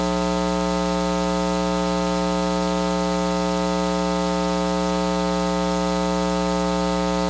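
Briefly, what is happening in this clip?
Steady, faint electrical mains hum with a stack of even overtones.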